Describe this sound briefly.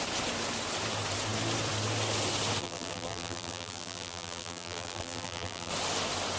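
Boat motor running steadily under way, with a constant rush of water and wind noise.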